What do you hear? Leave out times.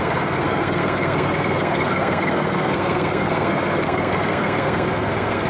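An engine running steadily, without a break.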